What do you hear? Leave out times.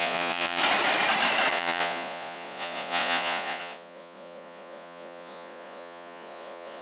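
Freight car wheels hammering over a railroad diamond crossing.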